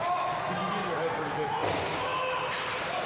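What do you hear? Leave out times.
Ice hockey game sound: a continuous hubbub of voices and calls, broken by several sharp bangs and thuds of the puck, sticks and players hitting the boards.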